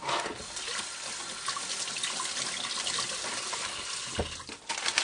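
Water running steadily from a kitchen tap for about four and a half seconds, then turned off, followed by a few light clicks.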